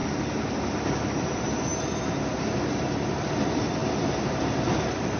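Steady engine and road noise inside a semi truck's cab while it is driving.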